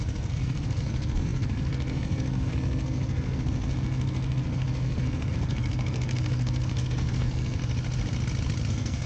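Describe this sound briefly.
A boat's engine running steadily beneath the listener.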